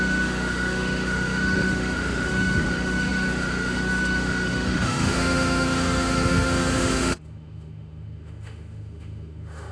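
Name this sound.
pressure washer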